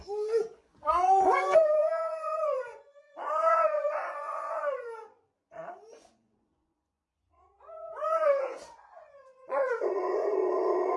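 Alaskan Malamute howling in the bath, complaining at being washed. About six wavering howls come with short pauses between them, and the last, near the end, is about two seconds long.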